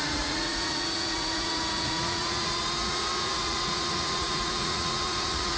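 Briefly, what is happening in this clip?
Geprc CineLog 35 cinewhoop's brushless motors and ducted propellers whining at a near-steady throttle.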